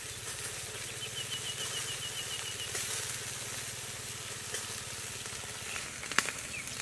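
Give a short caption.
Fish sizzling on clay plates over a wood fire.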